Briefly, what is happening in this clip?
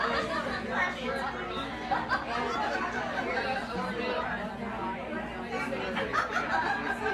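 Several voices talking at once in indistinct, overlapping chatter, with no clear words.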